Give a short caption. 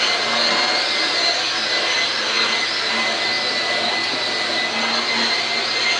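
Shark NV801UKT Duo Clean lift-away vacuum cleaner running with a steady high whine and rushing airflow while its pet tool is pushed over carpet.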